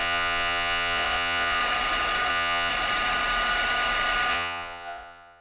Sound effects > Objects / House appliances
MACHAppl-Distant Hair Dryer, Turn On, Run, Off Nicholas Judy TDC
A hair dryer turning on, running and turning off in distance.
distance, home, house, run